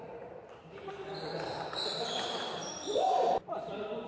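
Table tennis rally: the celluloid ball knocking off the table and the rubber paddles, with voices in a large hall. The sound cuts out for a split second near the end.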